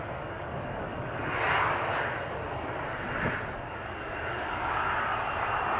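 Boeing 747 jet engines running at takeoff power: a steady rushing roar with a thin high whine above it, swelling about one and a half seconds in and again near the end.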